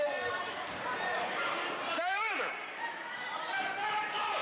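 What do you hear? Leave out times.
Basketball bouncing on a hardwood gym floor during play, amid shouting voices of players and spectators that echo in the large hall.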